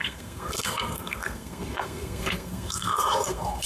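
A meringue cookie being bitten and chewed: a run of separate dry, sharp crunches.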